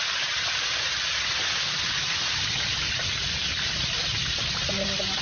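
Whole red snapper deep-frying in hot oil in a wok: loud, steady sizzling and bubbling that eases off slightly, as the oil boils hard around the freshly added fish.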